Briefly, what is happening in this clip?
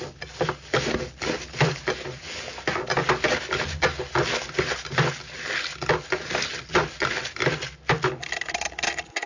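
Slime being squeezed and kneaded by hand.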